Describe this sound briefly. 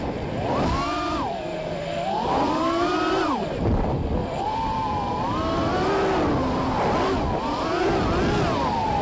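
A 5-inch FPV quadcopter's Emax RedBottom 2205 brushless motors and HQ 5x4x4 props whining, the pitch swooping up and down over and over as the throttle is punched and chopped through flips and dives.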